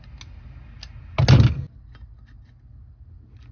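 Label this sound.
hand tools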